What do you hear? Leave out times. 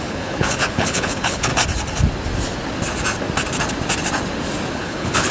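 Black felt-tip marker writing on cardboard: short strokes of the tip dragging across the surface, coming in several quick bursts with brief pauses between letters.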